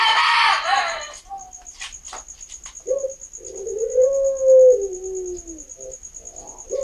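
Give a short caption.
Young puter pelung (Barbary) doves about five months old cooing over and over.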